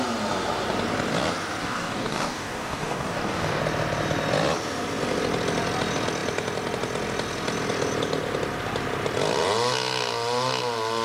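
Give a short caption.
Two-stroke chainsaw running.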